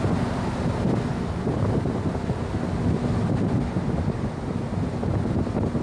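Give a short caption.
Wind buffeting the microphone over the rushing water of a container ship's churning wake, with a steady low hum from the ship underneath.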